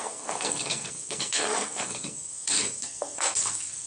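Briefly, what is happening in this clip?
Slotted metal spatula stirring paneer cubes into simmering spinach gravy in a metal kadhai: irregular clinks and scrapes against the pan, over a steady faint sizzle.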